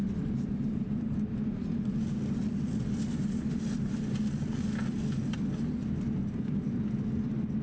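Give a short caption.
Steady low rumble inside the passenger cabin of an Airbus A350-900 taxiing, the hum of its Rolls-Royce Trent XWB engines at taxi power mixed with the cabin air system.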